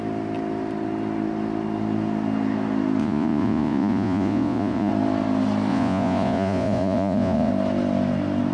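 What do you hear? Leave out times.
An engine running at a low, steady speed, growing gradually louder.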